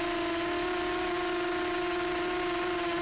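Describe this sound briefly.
Lumenier QAV250 racing quadcopter's four Multistar 2204 2300KV brushless motors and props whining steadily in flight, heard through the onboard camera.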